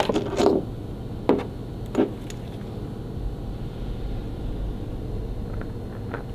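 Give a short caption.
Small metal parts and tools clinking, knocking and scraping on a wooden workbench as bolts and risers are handled, over a steady low hum.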